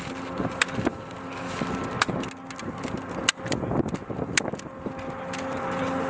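Hand staple gun clacking as staples are driven through paper targets into their backing, a sharp clack every second or so. Behind it are wind noise and a steady hum.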